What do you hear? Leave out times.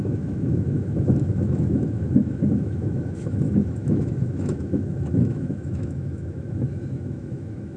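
Car driving on city streets.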